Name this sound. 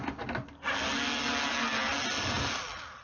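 power screwdriver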